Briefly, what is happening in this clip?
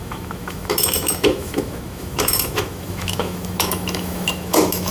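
Socket ratchet wrench clicking as bolts on a motorcycle's rear axle area are tightened.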